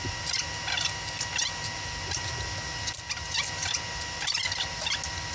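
Knife cutting into a raw whole turkey and the leg being pulled off at the joint: a string of faint, short, squeaky wet crackles of skin, meat and joint, over a faint steady tone.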